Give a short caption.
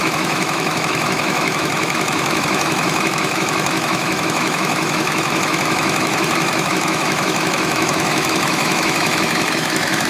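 Ford 7.3 Powerstroke V8 turbo diesel engine turning steadily during a compression test on cylinder number one, one of the two cylinders found running rough from wear.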